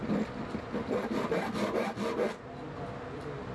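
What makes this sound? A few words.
hand file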